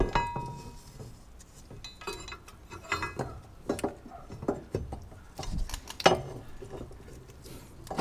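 Scattered light metallic clinks and knocks, a few of them briefly ringing, as suspension parts and hardware are handled and fitted into place.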